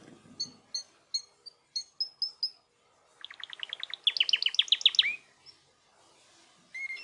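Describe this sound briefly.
Domestic canary singing.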